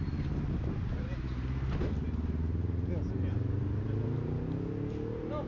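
Engine of a Mercedes-Benz city bus idling steadily close by, with an engine rising in pitch over the last couple of seconds as a vehicle speeds up.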